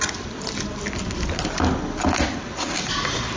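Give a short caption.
Metal spoon knocking and scraping against a steel mixing bowl and a plastic tub as chopped salad is stirred and a seasoning is scooped out. About seven sharp, irregularly spaced clinks, with soft stirring sounds between them.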